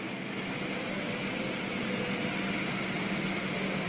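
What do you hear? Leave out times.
Automatic tunnel car wash heard from inside the car: a steady noise of spraying water and cloth brushes over the machinery's hum.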